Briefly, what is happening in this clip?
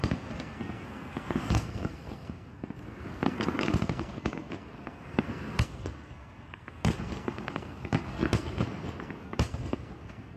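A fireworks display.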